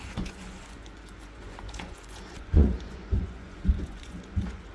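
Hands tearing apart a flaky, layered fəsəli flatbread, its pastry layers crackling and rustling as they pull apart. There are four soft bumps of handling in the second half.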